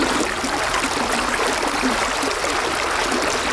Soundscapes > Nature
A recording of water in a stream passing through a flume.
Re, flume, water, ambience, field, flowing, recording